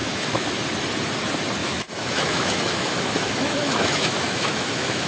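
Steady rushing hiss of heavy rain and running water, broken by a split-second dropout about two seconds in.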